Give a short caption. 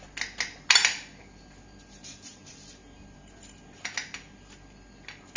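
Crushed ice scooped by hand from a steel mixer jar and pressed into a small glass: scattered scrapes and clinks.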